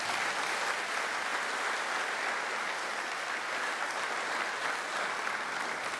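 Audience applauding steadily with dense clapping that eases slightly near the end.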